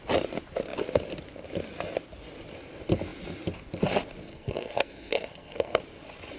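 Hands scraping and pulling clumps of soil, roots and sticks out from around a car wheel stuck in mud, in irregular crunches and rustles.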